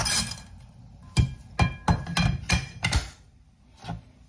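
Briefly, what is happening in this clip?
Cookware clanking.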